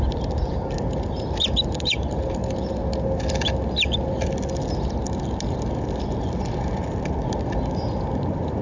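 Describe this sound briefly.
House finches feeding on sunflower seed in a platform feeder.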